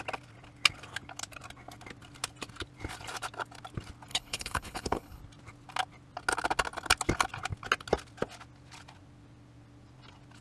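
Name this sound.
plastic casing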